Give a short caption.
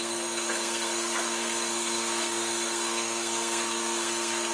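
Milking machine running on a dairy cow with a steady vacuum hiss and hum while its teat cups are attached to the udder.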